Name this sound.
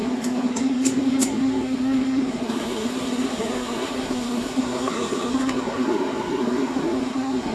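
TIG welder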